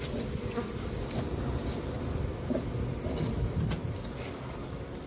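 Honey bees buzzing in a steady mass hum over an opened hive box, with a few faint clicks.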